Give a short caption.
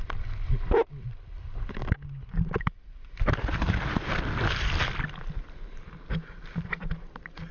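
Seawater sloshing and splashing against a surfboard-mounted action camera.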